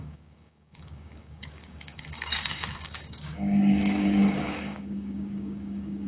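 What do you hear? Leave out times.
Coarse salt crystals sprinkled over salad greens and pumpkin seeds.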